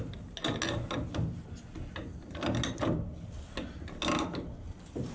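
Irregular metallic clicks and scrapes of a pipe wrench working the brake-shoe adjustment on a streetcar truck as the shoe is drawn in toward the wheel flange.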